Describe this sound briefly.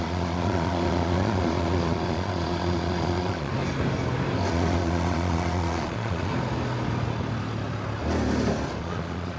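Honda Super Cub C125's single-cylinder engine and exhaust while riding.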